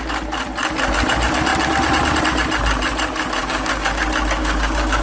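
Singer 328K sewing machine running steadily at speed, its needle stitching through six layers of denim with a rapid, even mechanical clatter that stops suddenly at the end. It handles the thickness without labouring.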